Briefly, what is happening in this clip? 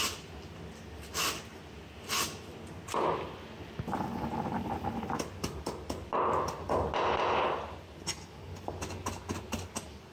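Cleaver chopping on a thick round wooden chopping board, mincing shallots and lemongrass.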